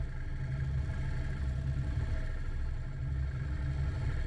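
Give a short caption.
Police motorcycle engines running steadily at a slow procession pace, heard from a camera mounted on one of the bikes, with a deep low hum.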